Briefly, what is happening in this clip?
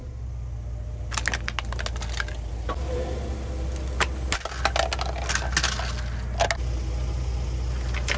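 Plastic toys cracking and snapping as a car tyre rolls over and crushes them, in several separate bouts of crackling, over the steady low hum of the car's engine idling.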